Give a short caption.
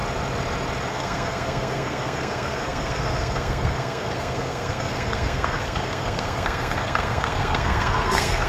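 Open-air ambience.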